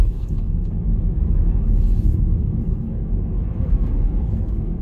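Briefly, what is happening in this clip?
A car driving: steady low road and engine rumble with no sharp changes.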